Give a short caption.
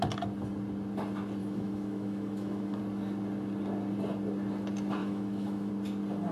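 Scattered clicks and light knocks of a compression-tester gauge and its hose being handled and moved between spark-plug holes on a bare engine, over a steady low hum.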